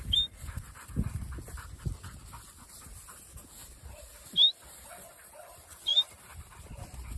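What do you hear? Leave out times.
Open-paddock sound while a working sheepdog is being handled: gusts of wind rumble on the microphone, and four short, sharp rising whistles cut through.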